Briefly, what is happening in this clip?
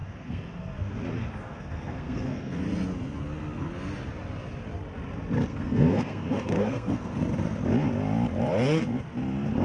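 Off-road dirt bike engines revving up and down repeatedly as riders ride a ramp and hop over log obstacles, with voices in the background.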